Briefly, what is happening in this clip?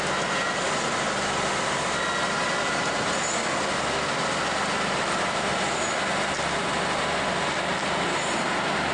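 Steady, loud road traffic noise mixed with the diesel engine of a concrete pump truck running.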